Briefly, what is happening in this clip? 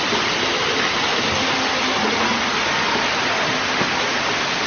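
Small waterfall and cascades over rock rushing steadily: an even, unbroken hiss of running water.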